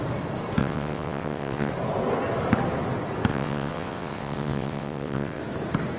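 Basketballs bouncing on a gym floor: scattered single thuds, about one a second, over a faint murmur of voices.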